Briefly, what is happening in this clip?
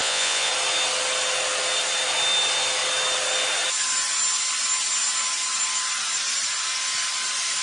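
Revlon One-Step hot-air brush hair dryer running on its high setting, a steady loud rush of air with a thin motor whine.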